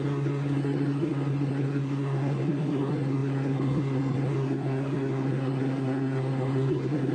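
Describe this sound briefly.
Single-engine light aircraft's piston engine and propeller droning steadily, heard from inside the cockpit on final approach and landing.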